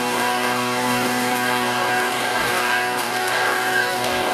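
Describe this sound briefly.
Husqvarna 125BV blower-vacuum's small two-stroke engine running steadily at full throttle in vacuum mode, sucking fallen leaves up its intake tube.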